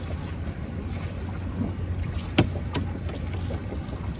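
Boat motor running steadily with a low hum, and a single sharp knock a little past halfway.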